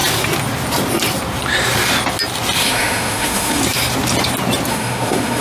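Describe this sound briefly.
Hands working a rubber radiator hose onto a water pump neck, with metal hose clamps clinking against it: rustling handling noise and a few sharp clicks.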